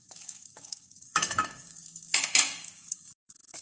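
Melted butter sizzling in a nonstick pan while a wooden spatula stirs it, with two louder scrapes of the spatula about a second and a half and two and a half seconds in.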